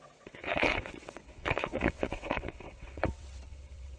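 Handling noise: a rustle about a second in, then a run of sharp clicks and knocks, then near the end a low steady rumble of a pot of water boiling on the stove.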